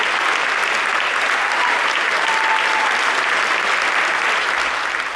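Audience applauding: steady clapping that begins to fade out near the end.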